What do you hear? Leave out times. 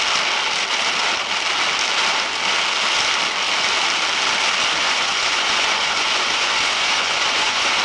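Steady, loud hiss of 50–60 mph wind beating against a car, heard from inside the cabin, with scattered brief crackles.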